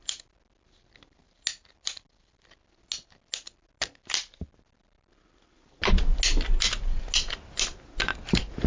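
A handheld ratcheting plastic-pipe cutter clicking as its handles are squeezed and its blade closes on plastic water pipe. First come single sharp clicks, often in pairs, about half a second to a second apart. From about five and a half seconds in comes a quicker run of clicks with handling noise.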